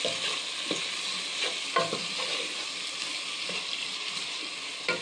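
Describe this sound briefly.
Sliced onions and tomatoes sizzling in oil in a pan as a wooden spoon stirs them, with a steady hiss.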